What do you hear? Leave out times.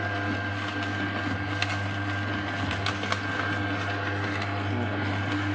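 Vertical slow (masticating) juicer running with a steady motor hum while produce is pushed down its feed chute, the auger crushing it with occasional sharp cracks.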